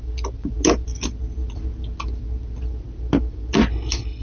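A handful of short, sharp clicks and taps as a pry tool unsnaps a flex cable connector and coaxial cable ends from a smartphone's subboard, the loudest clicks coming between about three and four seconds in.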